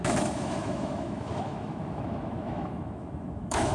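Aerial fireworks bursting: two loud, sharp bangs about three and a half seconds apart.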